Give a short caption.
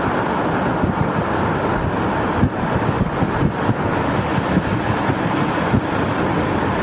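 Steady road noise inside a moving car at highway speed: tyre rumble, engine and wind rushing without a break.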